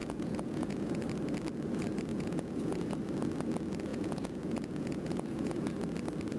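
Jet airliner engines and airflow heard from inside the passenger cabin during the climb after takeoff: a steady, low rumble with many small clicks over it.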